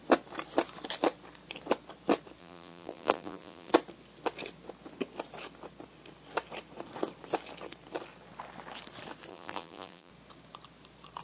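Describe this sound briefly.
Close-miked eating: a person chewing with frequent sharp crunches and wet mouth clicks.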